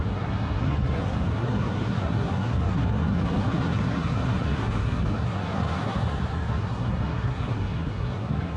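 Heavy storm surf breaking against rocky sea cliffs: a continuous wash of surging water that swells up in the middle, with wind rumbling on the microphone.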